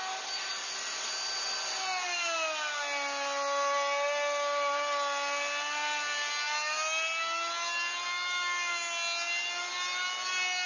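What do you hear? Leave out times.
Handheld router fitted with a roundover bit, routing the edges of holes in plywood: a steady motor whine over the hiss of cutting.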